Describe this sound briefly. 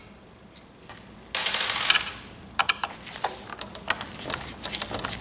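A screwdriver undoing the three screws of an Epson XP-2100 printhead: a run of faint light clicks and taps of metal tool on screw and plastic carriage, with two brief scraping rustles.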